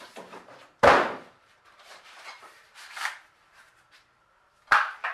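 Cardboard packaging being handled and cleared away: two sharp knocks about four seconds apart, the first the louder, with cardboard rustling and scraping between them.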